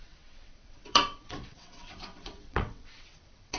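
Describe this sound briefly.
Small metal clicks and knocks of a filmoscope's parts being fitted together by hand with a screwdriver.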